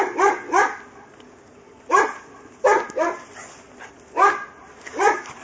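Tibetan terrier barking in play, about ten short barks in quick clusters: four in a row at the start, then one, a pair, and a final few near the end.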